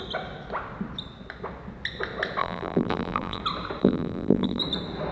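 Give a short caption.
Dry-erase marker squeaking on a whiteboard as words are written: a run of short, irregular, high-pitched squeaks and strokes.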